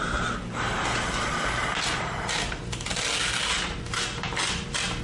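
Scattered light clicks and knocks over a low steady hum, with a short noisy swish about three seconds in.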